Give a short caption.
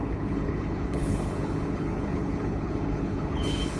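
WMATA Metrobus engine running as the bus pulls up to the stop.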